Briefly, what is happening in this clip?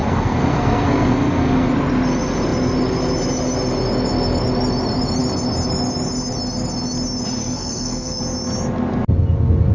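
Northern passenger train running through the station.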